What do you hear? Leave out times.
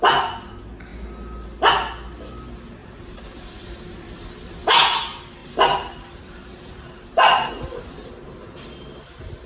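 A dog barking.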